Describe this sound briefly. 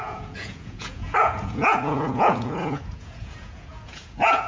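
A dog barking: about seven short, sharp barks in little runs of one to three.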